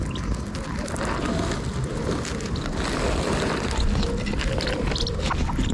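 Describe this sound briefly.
Mandarin duck hen and duckling pecking seed from the grass close up: a run of irregular beak clicks and small crunches.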